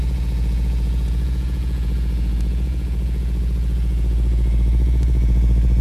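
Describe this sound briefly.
Kawasaki Ninja 300's parallel-twin engine running steadily at idle, warming up.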